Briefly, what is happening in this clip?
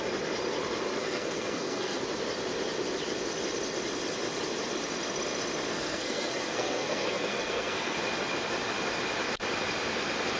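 Large-scale garden railway train rolling along its track, wheels clicking on the rails.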